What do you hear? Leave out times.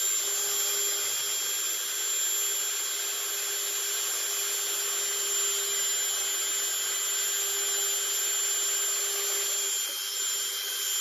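Dremel-style rotary multitool running with a small bit against wood, a steady whine as it sands and carves the edges of the carving.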